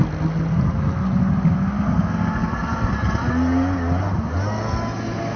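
1998 Kawasaki ZXI1100 jet ski's two-stroke three-cylinder engine under throttle as the ski pulls away. Its note climbs in steps a little past halfway through as it gathers speed.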